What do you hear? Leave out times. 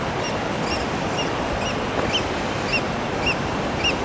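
A bird calling.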